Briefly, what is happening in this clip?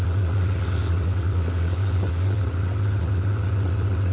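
Passenger train running steadily, heard at an open carriage window: a loud, constant low drone with no break.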